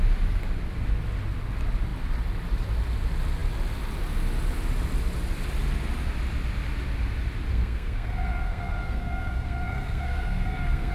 Sec., Zhongshan Rd., Luodong Township - Railroad crossing
Rainy Day, Crossroads, The sound from the vehicle, Railroad crossing, Train traveling through, Zoom H4n+ Soundman OKM II
Luodong Township, Yilan County, Taiwan, 7 November